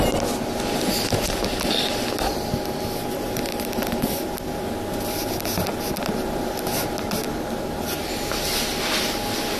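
A phone being handled and settled on a wooden tabletop: scattered light clicks and taps over the faint steady hum of a small room.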